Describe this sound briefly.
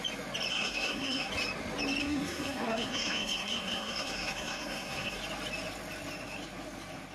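Crawler bulldozer's steel tracks squealing as it works, a string of repeated high squeals over a low diesel engine hum.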